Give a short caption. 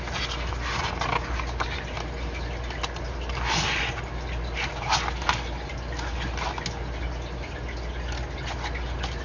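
Pages of a K-pop album photobook being turned by hand: soft paper rustles and light clicks and taps.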